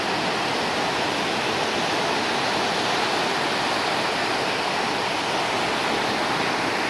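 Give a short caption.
Rough storm surf breaking on a sandy beach: a continuous wash of waves that swells louder as each breaker comes in and eases between them.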